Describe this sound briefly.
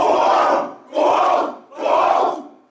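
A group of men shouting a haka in unison.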